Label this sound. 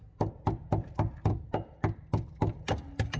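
hammer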